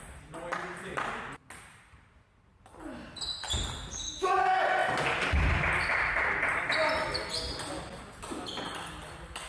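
Table tennis ball clicking off rackets and the table in a rally, with a series of sharp ticks in the first half. About halfway through, the ball sounds give way to a loud shout and voices that fade over the next few seconds.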